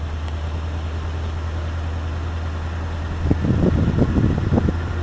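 Car engine and road noise from inside a moving car, a steady low drone. From about three seconds in, irregular gusts of wind buffet the microphone.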